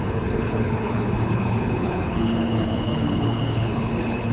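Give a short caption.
New York City subway train on the BMT Broadway Line running through the station with a steady rumble.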